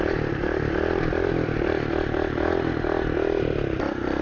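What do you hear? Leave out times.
2011 Kawasaki KLX110 pit bike's small air-cooled four-stroke single-cylinder engine running while being ridden, heard from the rider's seat; the engine note wavers up and down with the throttle.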